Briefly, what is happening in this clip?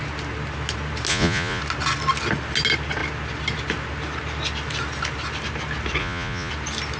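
Scattered light clinks and taps as bent steel rods are handled and marked on a wooden block.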